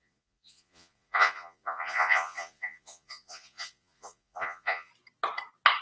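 Wooden spoon tossing chopped salad in a glass bowl: irregular scrapes and light clicks of the spoon against the glass, starting about a second in.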